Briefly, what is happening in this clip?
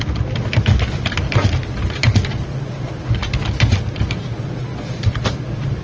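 Computer keyboard typing: irregular keystroke clicks as a line of text is typed.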